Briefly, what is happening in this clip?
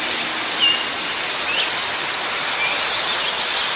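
Steady outdoor background hiss with small birds chirping in short, repeated calls.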